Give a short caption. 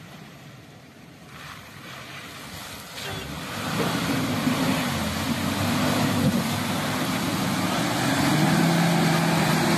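Soft-top 4x4's engine revving hard under load, driving up a muddy stream bed with its wheels spinning and throwing mud.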